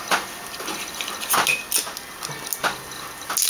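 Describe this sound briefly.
Handling noise from an iRing package and its small plastic parts: irregular light clicks, taps and rustles of cardboard and plastic over a steady faint hiss.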